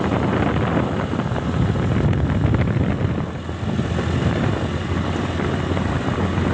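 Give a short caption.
Wind rushing over the microphone of a motorcycle riding at highway speed, with the motorcycle's engine running underneath in a steady rumble.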